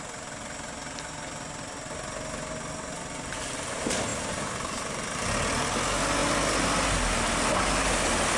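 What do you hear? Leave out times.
Isuzu box truck's diesel engine running as the truck drives through mud, growing steadily louder as it approaches and is loudest as it passes close by.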